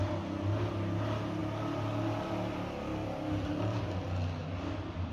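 Bus-bodied monster truck's engine running with a deep, steady drone, revving up and down as the truck drives close past.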